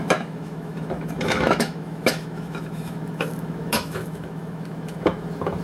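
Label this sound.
cast iron skillet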